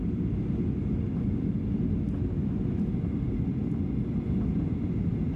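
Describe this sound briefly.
Steady cabin noise inside a Boeing 737-800 on final approach: the drone of its CFM56-7B turbofan engines and airflow rumble, heaviest in the low range.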